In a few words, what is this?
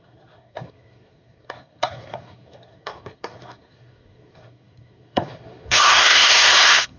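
toy utensils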